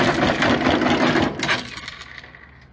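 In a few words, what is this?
engine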